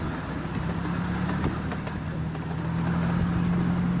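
Ride-on miniature railway train running along the track: a steady low engine hum over a rumble of wheels on the rails, growing a little louder about three seconds in.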